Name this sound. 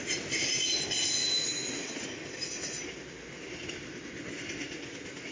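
freight train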